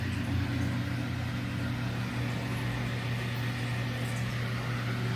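Steady low hum with a faint hiss: quiet background room noise, with none of the fire alarm horns sounding.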